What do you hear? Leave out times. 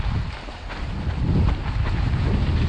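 Wind buffeting the microphone over the steady noise of mountain bike tyres rolling on a dry, leaf-covered dirt trail.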